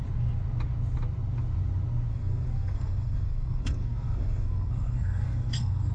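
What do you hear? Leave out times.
Snow plow vehicle's engine running steadily under load as its front blade pushes slush along the road: a continuous low rumble.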